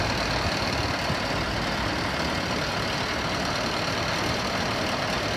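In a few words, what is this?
truck engine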